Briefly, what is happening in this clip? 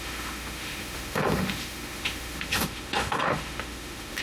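A crusty bread roll being torn and hollowed out by hand on a wooden cutting board.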